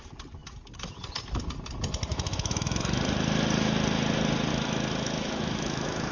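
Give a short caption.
Petrol walk-behind rotary lawn mower starting up.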